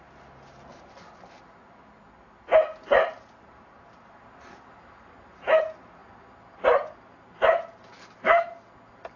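Bedlington terrier puppy barking at an unfamiliar snowman, wary of it. There are six short, sharp barks: a quick pair about two and a half seconds in, then four single barks roughly a second apart.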